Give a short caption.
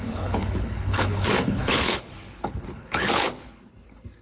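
A power tool driving in the sliding-door latch bolts.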